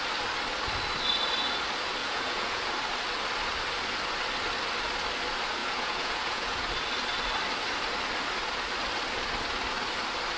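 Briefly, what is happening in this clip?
Steady background hiss and room noise from an open microphone, with a faint low rumble and no distinct events.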